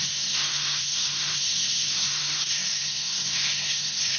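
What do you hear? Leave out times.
Belt grinder running with a steady motor hum while a steel hatchet head is ground on its abrasive belt, giving a continuous hiss that waxes and wanes as the head is pressed and moved.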